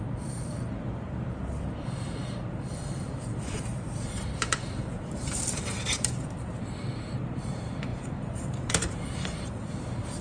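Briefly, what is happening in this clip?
Plastic model-kit sprues being handled.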